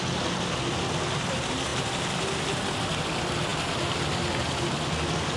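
Steady splashing and hiss of small fountain jets falling into a shallow reflecting pool.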